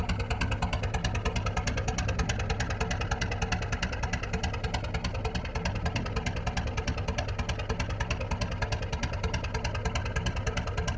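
The boat's 1944 Lister JP3 three-cylinder diesel engine running steadily at cruising speed, with an even, rapid beat.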